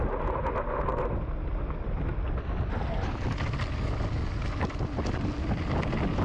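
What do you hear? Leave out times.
Wind buffeting the microphone of a camera carried on a bicycle during a fast downhill ride, a loud, steady rush with many short knocks and rattles from riding over the road surface.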